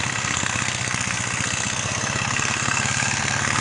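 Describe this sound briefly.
The diesel engine of a Kailash Farm King sanedo mini tractor runs steadily as it pulls a cultivator through crop rows, with a fast, even firing beat.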